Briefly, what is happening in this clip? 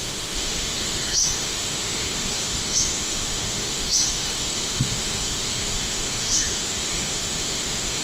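Steady high insect buzz of an outdoor chorus.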